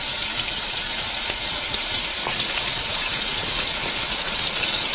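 Bolognese sauce sizzling steadily in a wok, a dense hiss that grows slightly louder toward the end.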